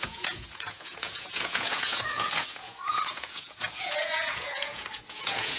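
Poster board being handled and smoothed flat by hand over a spiral notebook: paper rustling and sliding, with scattered crisp crackles. A few short pitched calls sound faintly in the background.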